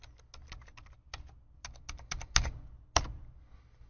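Computer keyboard typing: a run of quick, uneven key clicks as a login ID and password are entered, ending with one louder click a little after three seconds in.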